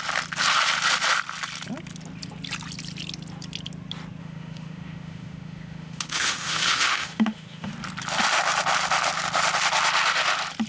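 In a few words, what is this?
clam shells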